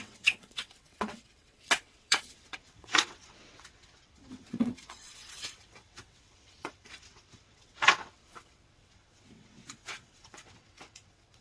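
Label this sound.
clicks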